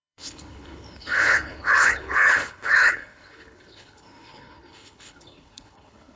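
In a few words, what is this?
crow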